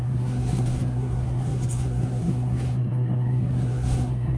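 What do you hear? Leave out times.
A steady low mechanical hum.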